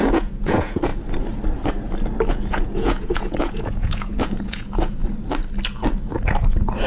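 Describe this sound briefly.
Close-miked eating of saucy noodles.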